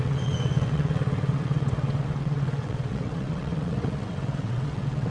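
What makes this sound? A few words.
rain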